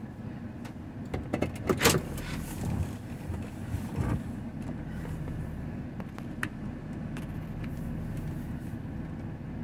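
A vehicle engine idling with a steady low rumble, heard from inside a car. A cluster of knocks and clicks comes about one and a half seconds in, another knock about three and a half seconds in, and a single sharp click later.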